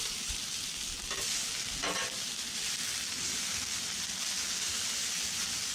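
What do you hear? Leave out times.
Shredded hash browns frying in peanut oil on a hot Blackstone flat-top griddle, a steady high sizzle.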